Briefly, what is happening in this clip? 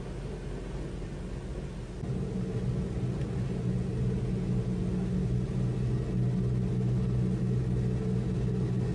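A harbour cleaning catamaran's engine running steadily as the boat passes close by.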